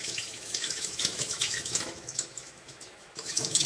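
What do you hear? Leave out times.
Kitchen tap running into a stainless steel sink while vegetables are rinsed by hand under the stream, water splashing irregularly.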